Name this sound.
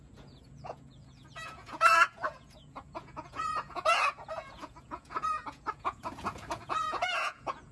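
chicken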